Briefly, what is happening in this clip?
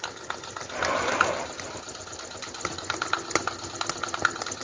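Small model steam engine under steam: a faint steady sizzling hiss with a dense run of small clicks, from steam escaping at leaks.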